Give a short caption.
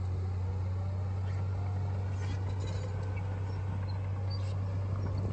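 Heavy diesel earthmoving machine running steadily with a deep engine drone.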